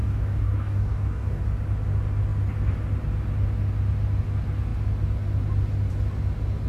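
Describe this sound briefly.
Steady low background rumble that never changes, with a faint steady hum above it.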